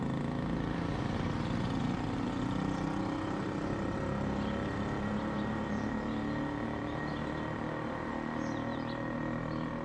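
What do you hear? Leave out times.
Street traffic: vehicle engines running and passing in a steady low rumble.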